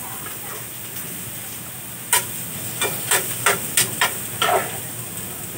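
Metal kitchen tongs clicking against a frying pan while stirring: about six sharp clicks over two seconds, then a short, softer rattle.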